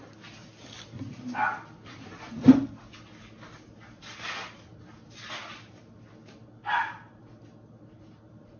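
A dog barking: about six separate barks, roughly a second or so apart, the sharpest and loudest about two and a half seconds in. The barking stops about six and a half seconds in.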